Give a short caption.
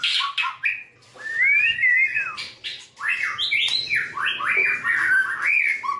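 White-rumped shama singing: a long run of varied phrases of whistles, fast trills and sharp clicks, broken by brief pauses.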